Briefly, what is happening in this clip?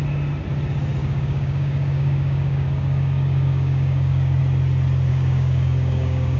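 Diesel railcar engine running under the floor, heard inside the passenger cabin.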